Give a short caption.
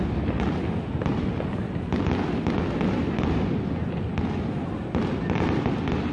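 Fireworks display: an irregular run of sharp bangs and crackles from aerial shells over steady low background noise.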